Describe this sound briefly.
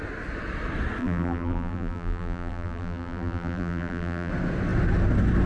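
Steady rumble of road traffic.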